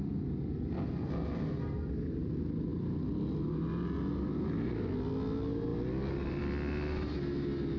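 Many motorbike engines running together in packed street traffic, loud and steady, with revs rising and falling.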